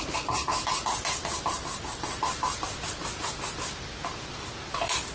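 A thin stick scraping paint out of a small paint cup in quick, short, faint strokes, several a second, that die away after about four seconds, followed by a single sharper click near the end.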